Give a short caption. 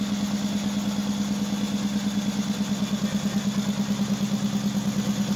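Large turbocharged multi-cylinder diesel engine running steadily on a stand through an open exhaust pipe with no muffler.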